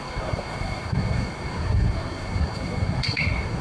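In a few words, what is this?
clicker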